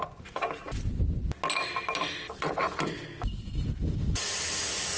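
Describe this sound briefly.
Metal key knocking, scraping and clicking against a narrowboat's water-tank deck filler cap as it is worked open: a run of sharp metallic clicks with brief ringing, with a few duller thuds.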